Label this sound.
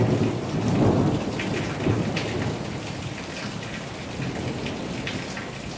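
thunderstorm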